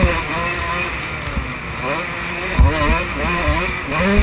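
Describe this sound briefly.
Motocross bike engine revving up and down as the throttle opens and closes, heard on board, with short low thumps and buffeting on the microphone.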